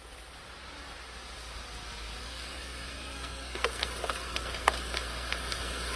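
UAZ Patriot SUV approaching over snow, its engine rumble and tyre noise growing steadily louder as it nears, with a few sharp clicks about halfway through.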